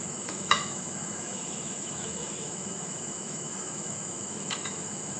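Crickets chirring steadily with a high pitch in the background. A light click about half a second in, and a fainter one near the end, from a steel spoon against the dish.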